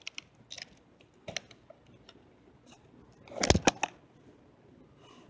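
Drawing and handling a .357 Magnum revolver and its leather holster: scattered short clicks and knocks, loudest in a quick cluster a little under four seconds in.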